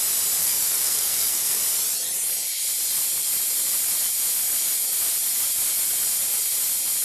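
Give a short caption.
A hand-held glassworking torch flame hisses steadily while it heats a borosilicate glass joint. The tone of the hiss sweeps up and down several times.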